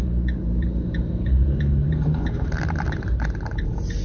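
Car engine running, heard from inside the cabin, its note rising as the car pulls away. Over it the turn-signal indicator ticks steadily, about three ticks a second.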